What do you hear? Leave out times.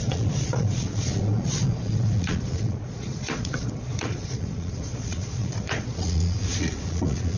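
Fixed-blade knife carving a notch into a wooden pole: scraping cutting strokes with frequent sharp, irregular clicks.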